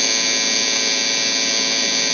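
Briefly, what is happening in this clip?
AC TIG welding arc on aluminum from an inverter machine set to 80 amps and 120 Hz, a steady buzz.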